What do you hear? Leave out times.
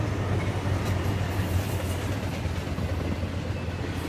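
Freight cars rolling past with wheel clatter.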